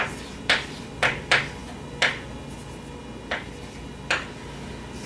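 Chalk writing on a blackboard: about eight short, sharp taps and strokes, spaced unevenly, as figures are written.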